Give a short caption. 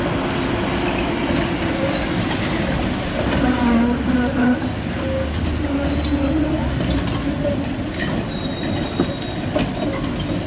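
Konstal 105N-family trams rolling through a curved junction, their wheels rumbling over the rails, with brief high wheel squeals now and then on the curve. Street traffic runs alongside.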